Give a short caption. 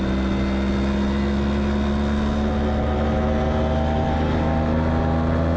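Onboard sound of a moped engine accelerating under load.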